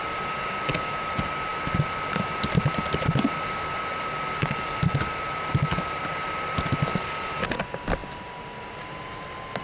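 Typing on a computer keyboard: irregular keystroke clicks in short runs. Under them is a steady high-pitched whine that steps down in pitch about seven seconds in.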